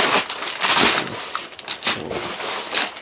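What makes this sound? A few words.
plastic bag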